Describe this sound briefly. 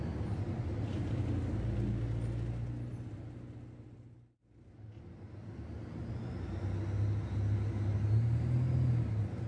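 Volksbus 18.280 OT city bus's rear-mounted MAN D08 inline-six diesel heard from the cabin, running under way with a thin high whistle that rises and falls with engine speed. The whistle is put down to the air-conditioning belt, though it could be the turbo.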